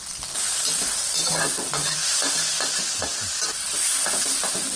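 Pork belly and chicken pieces sizzling in hot oil in a steel wok, the sizzle growing louder about half a second in, with a metal spatula scraping and clacking against the wok as they are stirred.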